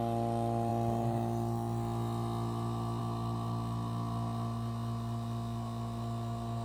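An electric vacuum pump running with a steady, even hum, pulling the air out of the sealed boiler-and-condenser loop of a Tesla turbine rig.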